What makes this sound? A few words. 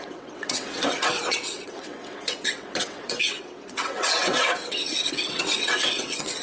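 stirring spoon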